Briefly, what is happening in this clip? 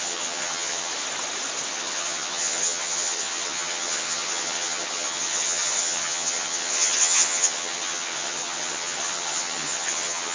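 Mountain river running steadily, an even rushing hiss of water.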